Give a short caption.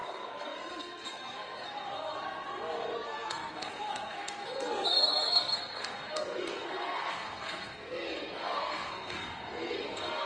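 Live basketball game in a gymnasium: a basketball bouncing on the hardwood court and sneakers and voices of players and spectators echoing in the hall.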